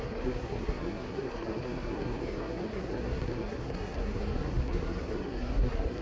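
Steady rush of flowing river water, with wind buffeting the microphone in low gusts that peak briefly near the end.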